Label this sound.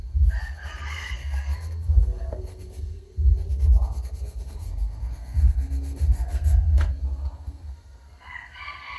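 animal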